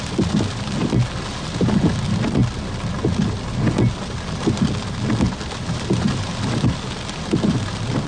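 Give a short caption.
Heavy raindrops striking the roof and windshield of a car, heard from inside.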